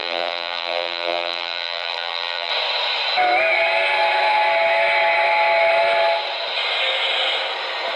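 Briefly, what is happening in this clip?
Sound system of a Pennsylvania Railroad T1 duplex steam locomotive model.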